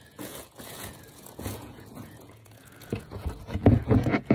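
Rustling and crinkling of handling, then a run of loud bumps and knocks on the phone microphone in the last second and a half as the phone is moved.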